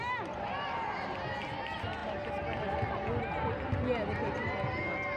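Basketball shoes squeaking on a hardwood court as players run, in short repeated squeals, over the voices of the arena crowd.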